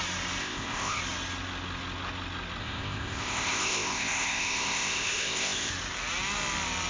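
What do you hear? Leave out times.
A chainsaw revving up, holding and dropping back several times while cutting, over the steady low hum of the bucket truck's engine.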